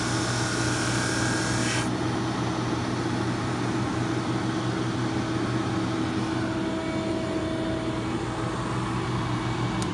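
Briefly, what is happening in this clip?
Grizzly G0459 drum sander and a Ridgid shop vacuum switching on together and running with a steady hum.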